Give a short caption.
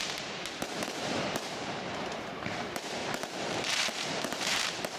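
Fireworks going off.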